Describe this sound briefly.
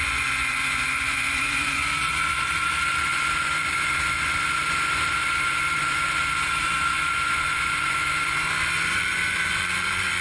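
Gyrobee gyroplane's engine and propeller running steadily at high power.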